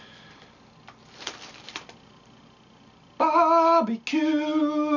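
A crinkly potato chip bag rustles a couple of times as it is handled. Then a man sings the words "barbecue flavor" on long held notes, starting about three and a half seconds in.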